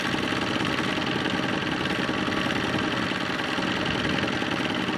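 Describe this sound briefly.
Single-cylinder diesel engine of a two-wheel walking tractor running steadily under load as it pulls a trailer of rice sacks through mud.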